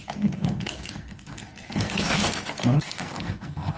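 Gift wrapping paper crinkling and tearing in irregular bursts as a wrapped box is pulled open, loudest about two and a half seconds in.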